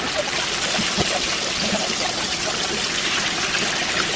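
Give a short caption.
Hot oil in a pot deep-frying battered pieces of meat: a loud, steady sizzle and bubbling.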